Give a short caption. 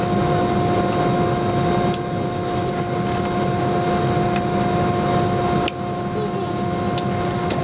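Cabin noise of a Boeing 717-200 taxiing, its tail-mounted Rolls-Royce BR715 turbofans running at idle: a steady whine of several tones over a low rumble.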